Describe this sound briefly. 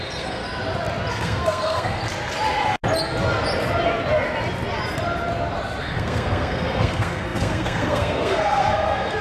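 Basketball dribbled on a hardwood gym floor, with indistinct voices of players and spectators echoing in a large gym.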